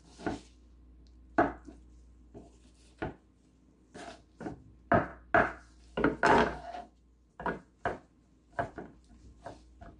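Kitchen knife chopping avocado on a wooden cutting board: about fifteen irregular knocks of the blade on the board, the loudest bunched in the middle.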